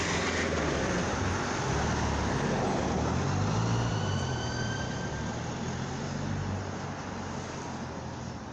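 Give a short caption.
A motor vehicle passing by.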